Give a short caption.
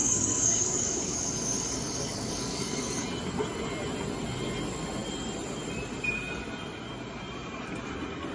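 T9 tram rolling slowly past on curved track with a steady low rumble of wheels and running gear.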